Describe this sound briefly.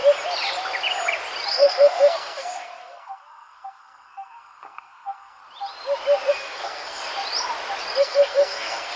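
Tropical forest bird chorus: many high chirps and whistles.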